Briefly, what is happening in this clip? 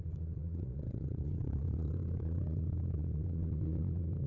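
Yamaha MT-07's 689 cc 270-degree parallel-twin engine and exhaust running at low revs while riding at low speed.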